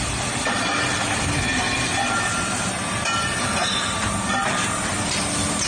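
Two-station circular welding machine running while it welds stainless steel flask bodies: a steady hiss with faint steady whine tones and a few sharp clicks.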